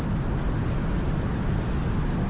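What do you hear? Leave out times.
A car driving, heard from a camera mounted outside on the edge of its hood: steady road and wind noise with the engine underneath, softened by the camera's wind reduction.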